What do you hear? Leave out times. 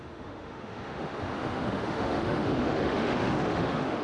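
Ocean surf: waves rushing in with a steady hiss.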